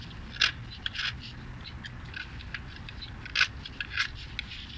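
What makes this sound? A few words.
knife scraping chalk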